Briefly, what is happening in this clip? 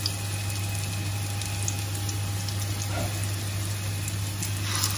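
Minced-meat cutlets frying in oil in a frying pan over medium heat: a steady sizzle with many small pops and crackles, over a steady low hum.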